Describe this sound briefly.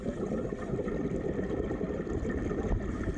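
Scuba diver breathing underwater through a regulator.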